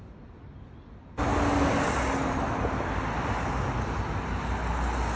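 Road traffic: cars driving past on a wide multi-lane road, a steady rush of engine and tyre noise. It starts suddenly about a second in, after a quiet low hum.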